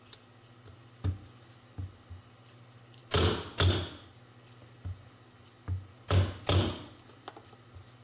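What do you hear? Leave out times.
A mallet strikes a block of wood to drive a transmission output shaft oil seal into a Yamaha YL1 engine case. There are scattered light taps and three pairs of harder blows.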